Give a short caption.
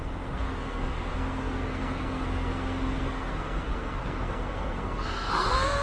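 A car driving.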